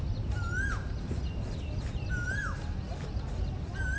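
An animal call, a short whistled note that rises, holds and then drops in pitch, repeated about every second and three-quarters, over a steady low hum.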